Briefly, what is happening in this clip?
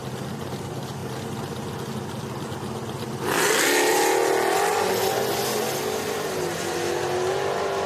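Drag-racing trucks, one a Chevrolet TrailBlazer SS with its 6.0 L V8, hold a low idle at the starting line.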